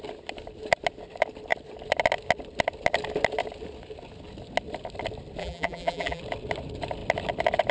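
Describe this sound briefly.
Mountain bike rattling over a rough, rooty dirt trail: a dense, irregular run of clicks and knocks with tyre noise on the dirt underneath.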